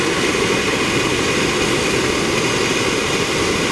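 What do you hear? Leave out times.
Portable gas stove burner running steadily under a kettle: an even, unbroken rushing noise.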